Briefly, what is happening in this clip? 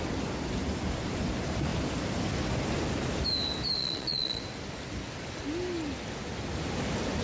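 Steady rush of wind and ocean surf breaking on the beach.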